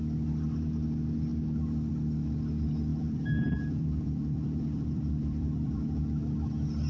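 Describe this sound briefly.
Car driving along at a steady speed, heard from inside the cabin.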